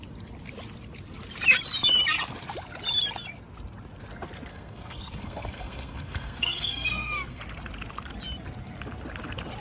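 Gulls squawking in short harsh calls: a burst about two seconds in, another about a second later, and a quick run of several calls about seven seconds in.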